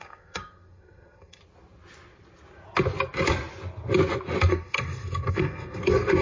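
A few faint drips and clicks as a pitcher finishes pouring a dark drink into a glass. From about three seconds in, a hand handles the glass on a granite counter, giving a run of sharp clicks and knocks with rustling between them.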